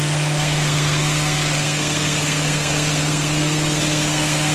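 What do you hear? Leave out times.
Freshly rebuilt Ford 289 small-block V8 running steadily at a raised, held speed on its first run, the fast run used to break in a new flat-tappet camshaft.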